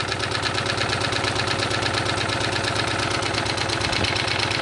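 Wilesco D32 live steam engine running under steam at a steady speed, with a fast, even beat from its cylinders and flywheels. It is running smoothly, as it should.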